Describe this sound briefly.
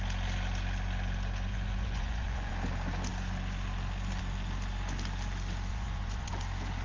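Bobcat compact tractor's diesel engine working under load as it drags wood on a chain, with wood scraping and crunching through brush.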